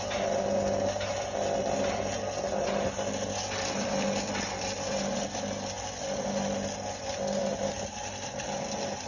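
Heavy-duty 2 HP mixer grinder running steadily, its electric motor giving a continuous hum under a high whirring hiss.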